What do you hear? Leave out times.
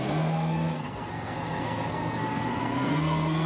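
Cab-interior sound of a 1978 Ford F-250 prerunner's 575 cubic-inch big-block V8 driving off at low speed.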